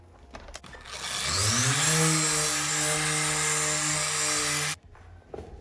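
Electric rotary polisher spinning up with a rising whine, running steadily for about three and a half seconds, then cutting off abruptly.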